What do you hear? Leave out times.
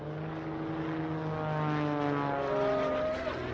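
Radio-controlled aerobatic model airplane's engine and propeller running in flight.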